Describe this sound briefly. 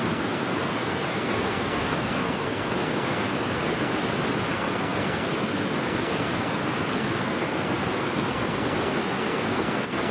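Large whitewater river rapid rushing with a steady, unbroken sound of fast-flowing water.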